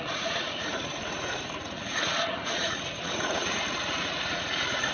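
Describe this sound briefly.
Homemade engine-driven sawmill (gergaji srekel) sawing through a log: the engine runs steadily under the rasping hiss of the blade in the wood. The high hiss of the cut drops away briefly several times while the engine keeps running.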